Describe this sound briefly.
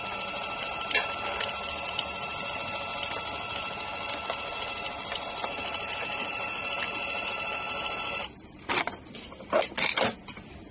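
Brother P-touch 1280 label maker printing a label.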